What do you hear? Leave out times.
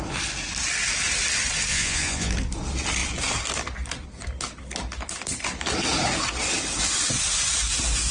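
Small plastic zip-lock bag of square crystal diamond-painting drills crinkling as it is handled and emptied, with the drills clicking and rattling into a plastic drill tray. Scattered sharp clicks run through it.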